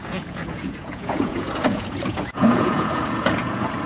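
Wind on the microphone and water moving around a small boat's hull, with a few light knocks. The sound drops out for an instant about two and a half seconds in.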